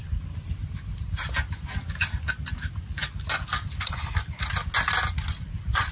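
Plastic mesh basket traps being handled, giving irregular light clicks and knocks, over a steady low rumble. A brief vocal sound comes near the end.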